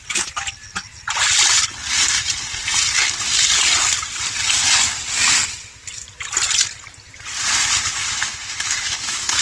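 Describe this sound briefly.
Hands sloshing and splashing in shallow muddy water while groping for fish, in irregular bursts throughout.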